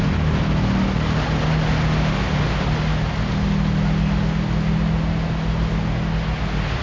南福村, Hsiao Liouciou Island - Small village
Small village, Park in front of the village, Traffic Sound, Sound of the waves
Zoom H2n MS+XY
Pingtung County, Taiwan